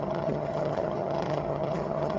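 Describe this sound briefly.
Cabin sound of a Hino Blue Ribbon II city bus with its diesel engine and drivetrain running, a steady high whine over the engine note.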